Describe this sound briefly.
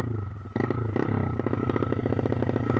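Small single-cylinder dirt bike engines revving hard and unevenly, pitch sweeping up and down as the throttle is worked under load on a steep, loose dirt climb, with a couple of brief drops in revs.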